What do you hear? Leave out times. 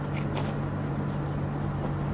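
Steady low hum of workshop room tone, with two light clicks from handling a walnut strip.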